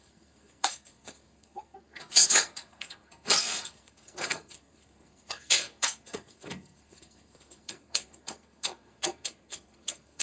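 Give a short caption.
Cordless drill/driver running in short bursts as it backs screws out of a galvanized steel fan coil unit casing, with the clinks and knocks of sheet-metal panels and loose screws being handled.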